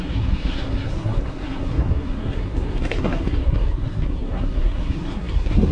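Riding a bicycle: steady rumble of the tyres and wind on the microphone, with scattered knocks and rattles.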